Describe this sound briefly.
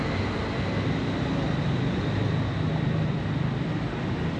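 City street traffic: cars driving past on a busy road, a steady low rumble of engines and tyres.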